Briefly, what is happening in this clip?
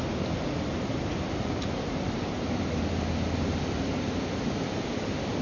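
A steady low mechanical drone with a rushing noise over it.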